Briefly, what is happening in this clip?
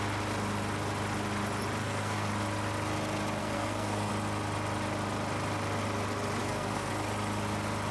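Ariens riding lawn tractor running steadily while mowing, its engine holding an even pitch.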